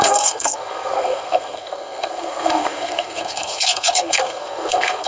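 Scattered sharp clicks and light knocks from tools and parts being handled on a workbench: a few near the start, a quiet stretch, then a cluster about four seconds in and more near the end.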